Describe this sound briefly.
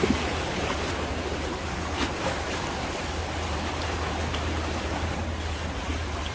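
Small waves from a calm sea washing against shore rocks and breakwater tetrapods, a steady surf wash with a low rumble beneath it.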